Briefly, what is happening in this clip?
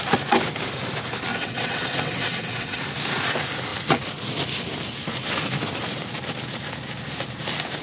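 Cloth and tissue rubbing and wiping over the rubber viewfinder eyecup and body of a Panasonic HMC-152 camcorder, with soft crinkling and scattered light clicks from handling the camera.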